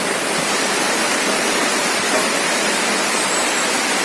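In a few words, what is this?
rain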